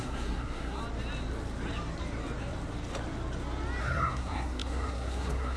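Open-air crowd ambience: indistinct voices of people nearby, with one voice standing out briefly about three and a half seconds in, over a steady low rumble.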